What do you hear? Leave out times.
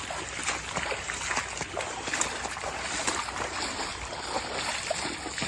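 Steady irregular rustling and crackling of dry grass and brush brushing against legs and clothing while walking through cover.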